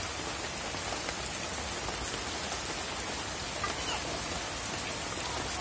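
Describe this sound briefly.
A steady, even hiss with a few faint ticks and pops scattered through it.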